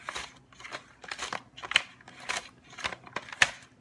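A lemon being sliced on a plastic Tupperware mandolin: the hand guard holding the lemon is pushed back and forth over the blade in quick strokes, about two a second, each a short scraping cut.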